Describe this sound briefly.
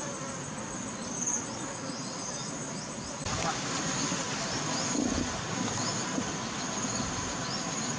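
Insects trilling in a steady high-pitched chorus.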